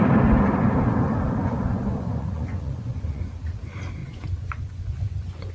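Vintage Gambles Coronado single-speed table fan coasting down after being switched off: the rush of air and the motor hum fade away steadily over about four seconds. A few faint clicks follow near the end.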